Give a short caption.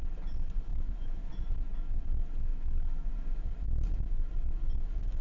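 Mercedes-Benz Unimog's diesel engine and drivetrain heard from inside the cab while driving on a gravel track: a steady low drone with road rumble and a few light clicks and rattles.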